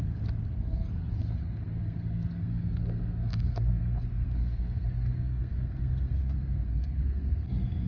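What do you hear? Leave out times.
Steady low hum of a running engine, with faint snuffling and small clicks from a French bulldog nosing and chewing in the grass.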